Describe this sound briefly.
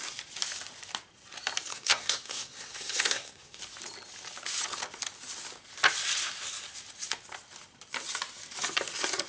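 Paper pages and tucked paper inserts of a thick handmade journal rustling and crinkling as they are turned, lifted and slid out. The sound is an irregular run of scrapes and flutters.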